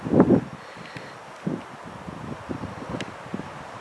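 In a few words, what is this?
wind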